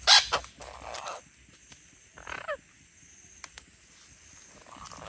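Parrots calling: a loud, sharp shriek about a third of a second in, a shorter one right after, then a harsher rasping call and, a couple of seconds in, a brief squawk that bends in pitch.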